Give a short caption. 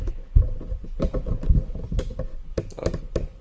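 Handling noise from the camera being repositioned and set down: a rapid, irregular run of clicks and light knocks.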